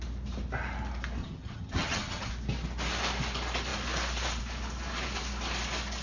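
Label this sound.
bird bathing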